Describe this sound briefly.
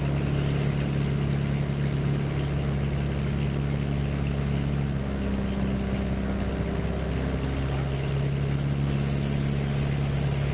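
Light aircraft's piston engine and propeller running steadily at power, heard from inside the cockpit, with a constant rush of air. The engine's pitch steps slightly up or down a few times as the throttle is adjusted.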